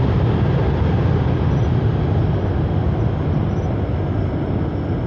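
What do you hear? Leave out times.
The twin General Electric CF6-80C2 turbofans of a departing Boeing 767-300ER airliner at takeoff power. The jet noise is a low, even rumble that fades steadily as the aircraft climbs away.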